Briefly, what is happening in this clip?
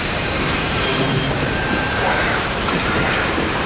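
Machinery noise of an automated car body-shop line with industrial robots: a steady mechanical din with repeated hisses and a few brief faint whining tones.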